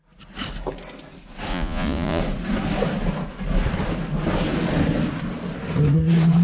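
Rustling and scraping of clothing and gear against rock, with handling noise on the camera, as a caver crawls through a narrow cave passage. A person's low voice is heard briefly near the end.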